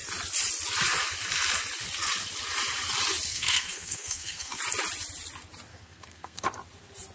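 Pressure sprayer's jet hissing as it sprays fungicide solution over a potted rose's leaves and soil, stopping about five and a half seconds in. A few faint clicks follow.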